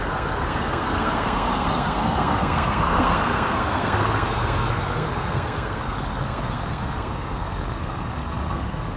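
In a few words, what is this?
insects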